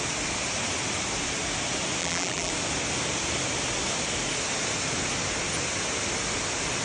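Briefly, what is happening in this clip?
Water rushing through a narrow rock gorge: a steady, even rushing noise that does not change.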